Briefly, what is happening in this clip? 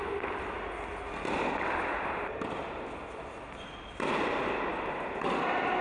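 Tennis racket strikes and ball bounces on an indoor tennis court over steady hall noise, which jumps in level suddenly a few times.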